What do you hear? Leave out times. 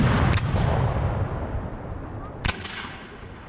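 Black-powder muskets firing in a reenactment battle.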